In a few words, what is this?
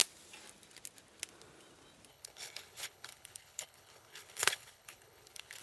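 campfire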